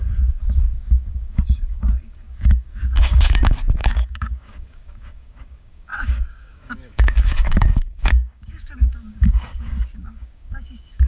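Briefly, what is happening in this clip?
Handling noise from a handheld camera: a steady low rumble with several sharp knocks.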